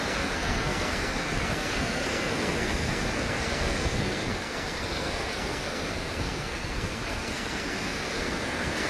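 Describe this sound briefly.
Sea surf washing on the shore: a steady wash of noise with an uneven low rumble underneath.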